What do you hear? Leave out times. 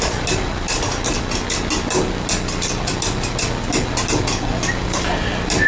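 Cat lapping milk from a plastic bowl.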